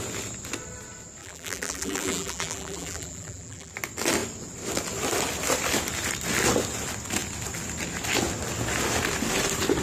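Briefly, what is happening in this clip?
A plastic courier bag being cut open with a small blade and pulled apart: irregular crinkling and rustling of the plastic, with sharp tearing and scraping clicks.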